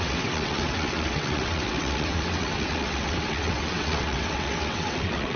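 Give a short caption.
Automatic piston filling and screw-capping machine running: a steady low mechanical hum under a continuous hiss.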